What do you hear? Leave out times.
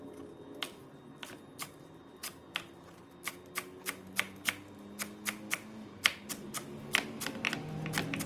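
Santoku knife chopping fresh cilantro on a wooden cutting board.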